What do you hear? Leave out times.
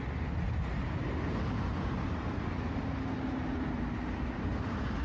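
Steady road-traffic noise from cars passing on a dual carriageway, mainly tyre and engine noise.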